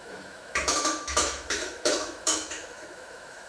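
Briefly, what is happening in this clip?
Dishes and pans knocking and clinking against each other in a kitchen sink.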